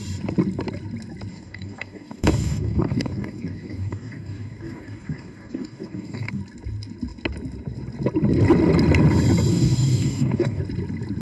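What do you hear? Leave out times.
Scuba diver breathing through a regulator underwater.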